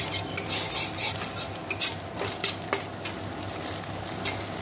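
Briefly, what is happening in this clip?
A spatula scraping and tapping against a non-stick kadai as scrambled egg with onion and chilli is stirred.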